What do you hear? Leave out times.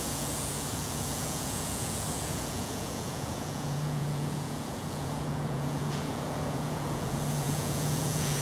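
Steady outdoor background noise with a low engine-like hum of distant traffic, and a high hiss over it that cuts out briefly several times.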